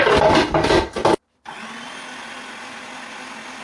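Electric food processor running as it blends a soft cream-cheese mixture. It is loud and churning for about a second and a half, then, after a brief break, runs on more quietly and steadily.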